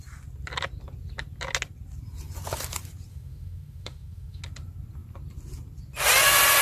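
An 18-volt cordless drill runs in one burst of about a second near the end, boring through a saddle fitting into a polyethylene water pipe. Before it come a few light clicks and knocks from handling the drill and fitting.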